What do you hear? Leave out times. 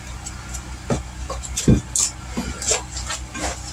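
Irregular knocks and metallic clinks of hand tools against metal fittings during bathroom demolition, some strikes ringing briefly.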